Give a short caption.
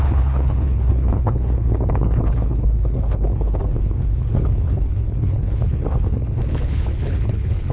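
Wind buffeting the microphone of a car-mounted action camera, over the low drone of the car's engine and road noise.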